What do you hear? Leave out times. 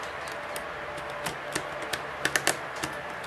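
Scattered small plastic clicks and taps as a plastic pry tool works along the bottom edge of an opened Google Nexus 7 (2012) tablet, prying at the speaker assembly in its frame.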